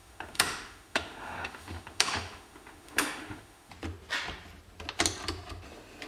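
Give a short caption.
Metal parts and hand tools handled on a Vespa GS150 engine casing: irregular clicks, scrapes and rubbing.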